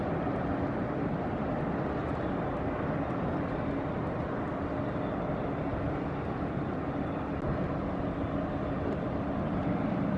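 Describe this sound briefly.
Inland motor cargo ship's diesel engine running steadily as the vessel passes close by, a constant drone with a low hum held at a fixed pitch.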